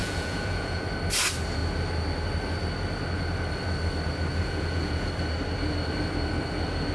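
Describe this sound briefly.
EMD SD40T-2 diesel locomotive's 16-cylinder 645 engine working steadily under load as it lugs a loaded stone train, with a strong low hum. Four short sharp noises break in, in two pairs.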